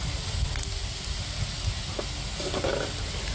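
Quahog clams sizzling in a cast iron pan with a little beer over a campfire, with a few sharp clicks and a short handling noise about two and a half seconds in as clams are set on the metal grill.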